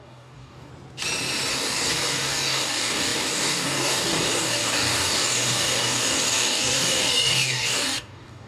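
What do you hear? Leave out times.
Cordless drill driving a screw through a plastic hose-carrier flange into a steel trailer frame.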